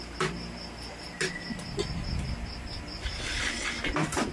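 A few sharp clinks of spoons and forks against plates as people eat, over a steady high-pitched chirping pulse about five times a second.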